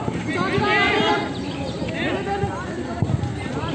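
Footballers shouting and calling to each other across an open pitch, voices rising to a high shout about a second in. A single sharp thump a little after three seconds in, a football being kicked.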